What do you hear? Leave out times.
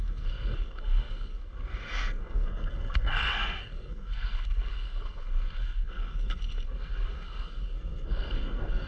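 Water lapping and sloshing against a stand-up paddleboard, with a steady low wind rumble on the microphone.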